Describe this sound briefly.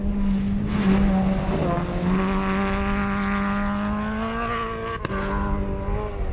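Rally cars at full throttle on a dirt-and-grass stage. Engines repeatedly rev up and drop away as the drivers shift and lift.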